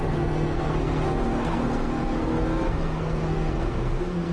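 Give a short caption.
Opel Corsa's C20XE 2.0-litre 16-valve four-cylinder engine at high revs, heard from inside the cabin. It pulls hard up through the gears.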